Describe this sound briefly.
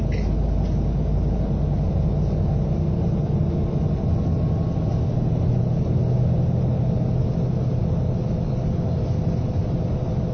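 Double-decker bus's diesel engine and drivetrain heard from inside the upper deck while under way: a steady low drone.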